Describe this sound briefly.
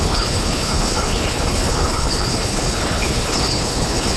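Outdoor forest ambience: a steady high insect drone, with three runs of short, quickly falling chirps from birds.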